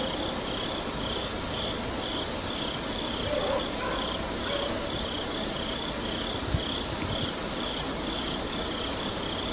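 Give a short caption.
Insects chirping in the pasture grass.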